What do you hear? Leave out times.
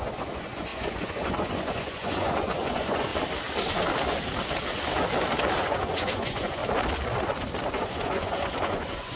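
Wind rushing over the microphone from a moving passenger train, over the train's steady running rumble.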